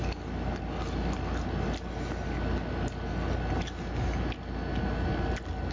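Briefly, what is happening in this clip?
Close-miked chewing of a crunchy taco with fried tripas: a continuous run of crackling crunches in the mouth.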